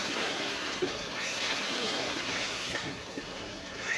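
Surf washing and wind rushing over the microphone, a steady noisy hiss, with one short sharp click about a second in.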